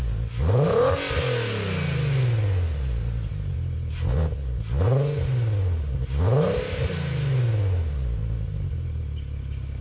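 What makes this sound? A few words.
car exhaust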